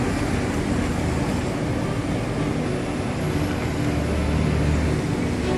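A compact sedan pulling away from the kerb and driving off, its engine running under a steady bed of street and traffic noise. A low engine rumble swells about two-thirds of the way through.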